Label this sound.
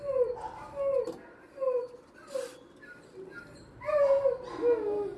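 dog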